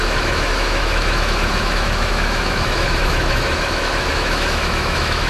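Diesel engine of a Mercedes-Benz city bus running steadily, heard from the driver's seat while the bus moves slowly in traffic. Near the end comes a short hiss of compressed air from the bus's air system.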